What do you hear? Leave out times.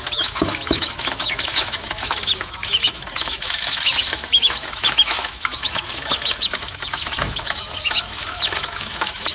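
Ducklings peeping and pecking at feed on the bottom of an aluminium basin, their bills and feet ticking on the metal. Feed grains are scattered into the basin a few times, pattering on the metal in louder hissy stretches.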